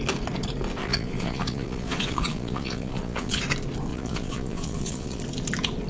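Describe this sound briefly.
Chewing and biting into sauced chicken wings, with scattered short clicks and mouth sounds over a steady low hum.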